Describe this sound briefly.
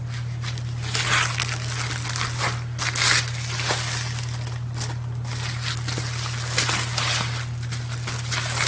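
Foam sheet and plastic bubble wrap rustling and crinkling as they are wrapped around a laptop keyboard, in scattered soft bursts over a steady low hum.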